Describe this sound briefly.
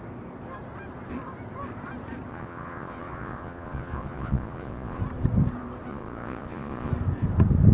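A large flock of birds calling all at once, a dense continuous chatter of honking calls, over a steady high whine.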